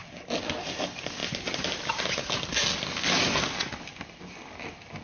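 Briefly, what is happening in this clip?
A litter of young puppies nursing: irregular runs of small wet clicks and smacks from suckling, with shuffling on the bedding.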